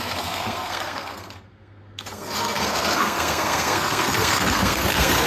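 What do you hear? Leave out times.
OO gauge Hornby model train running round the track: a steady clatter and rattle of the wheels over the rail joints, with the hum of the small motor.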